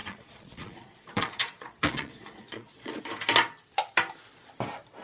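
A desktop power supply's sheet-metal casing being pulled out of a steel computer chassis and handled: a series of metal clunks, scrapes and rattles, with the sharpest knocks about two seconds in and again between three and four seconds in.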